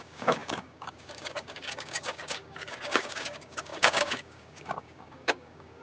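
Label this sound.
cable handling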